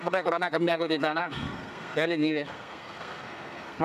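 A man speaking in short phrases, with steady street traffic noise filling the pauses.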